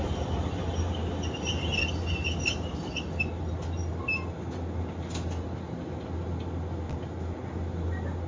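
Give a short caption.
Hiroshima Electric Railway 1900-series streetcar running on its rails with a steady low rumble.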